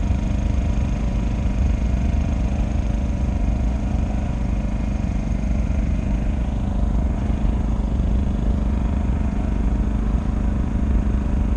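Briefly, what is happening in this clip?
Boat engine running at a steady speed under way, a constant low drone.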